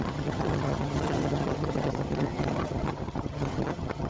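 Wind buffeting the microphone on a boat under way, over a steady low motor hum and the rush of water.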